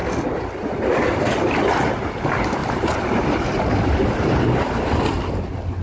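Wind gusting across the microphone, rising and falling in surges, over the wash of the sea.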